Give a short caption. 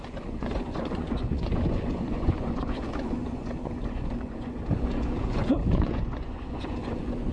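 Mountain bike riding down a rough dirt trail.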